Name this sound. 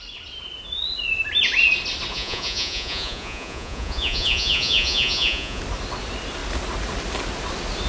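forest wildlife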